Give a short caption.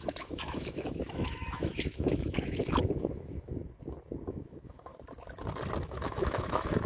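Shallow river water splashing and sloshing around floating plastic-bottle hook traps.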